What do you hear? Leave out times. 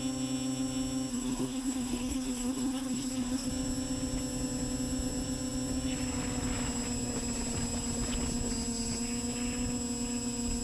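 Quadcopter's electric motors and propellers running steadily in flight, heard close up from the onboard camera as a constant whine at one pitch.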